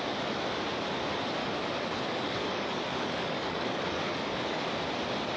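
Rushing river water, a steady even noise.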